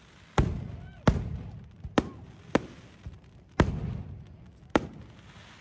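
Aerial fireworks shells bursting overhead: about seven sharp bangs at irregular intervals over six seconds, several followed by a rolling low rumble.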